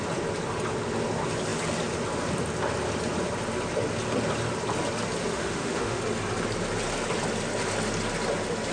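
Steady rush and wash of water along the hull of a boat under way, with a faint low engine hum underneath.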